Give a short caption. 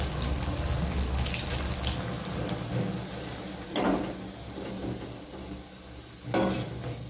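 Battered chops deep-frying in hot oil in a kadai: a dense crackling sizzle that thins out as the chops are lifted from the oil.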